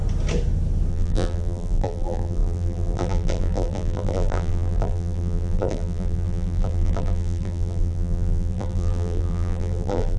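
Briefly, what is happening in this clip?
Scattered metal clicks and clunks as the clamp latches on the steel ring between an industrial vacuum's head and its filter housing are worked by hand, over a steady low rumble.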